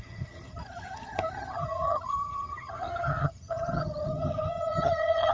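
A hen giving long, drawn-out calls: a wavering one of about two seconds, a short one, then a long steady one of about two seconds.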